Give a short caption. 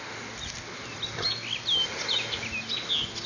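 Small birds chirping.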